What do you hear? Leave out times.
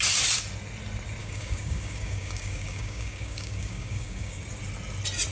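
Metal ladle clinking and scraping against a stainless steel pot while pieces of pork are spooned over and stirred.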